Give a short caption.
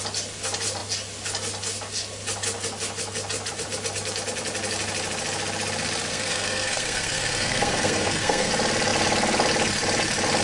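Peake Engines No. 3 model steam engine with sun-and-planet gearing being started by hand.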